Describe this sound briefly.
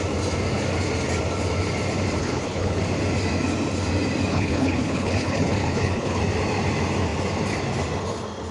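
Passenger coaches of an Indian Railways express train rolling past close by: a steady rumble of wheels on the rails with a clattering rhythm and faint high whining tones.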